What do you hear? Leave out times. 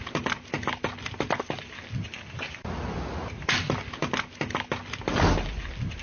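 Toothpaste tubes being crushed under a car tyre: a dense run of sharp cracks and crackling.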